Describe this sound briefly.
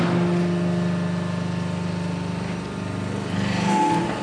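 Hydraulic charcoal briquette press cycling.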